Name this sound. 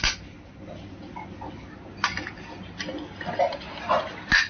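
toy utensils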